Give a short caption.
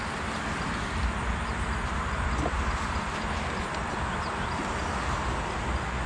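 Steady hum of honeybees around an opened hive.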